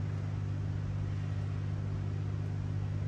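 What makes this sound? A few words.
hum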